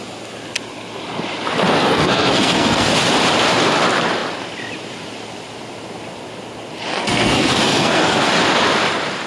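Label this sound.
ocean waves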